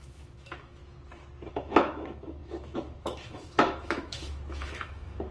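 Scattered clicks and light knocks as a plastic cooling fan with its viscous clutch is handled and screwed by hand onto its left-hand-threaded fan drive. Two sharper knocks come about one and a half and three and a half seconds in.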